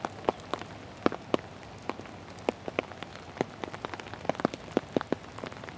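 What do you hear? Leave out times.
Raindrops hitting a surface close by.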